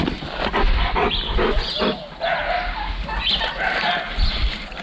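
A dog close by taking food from a hand and eating it: a handful of short mouth and snuffling sounds in the first two seconds or so, then quieter.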